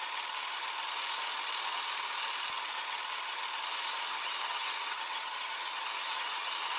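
Steady mechanical whirr of an old film projector running, an even rattling hiss that holds the same level throughout.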